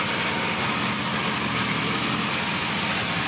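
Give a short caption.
Sonalika DI-50 RX tractor's diesel engine running steadily under load while pulling through deep paddy-field mud.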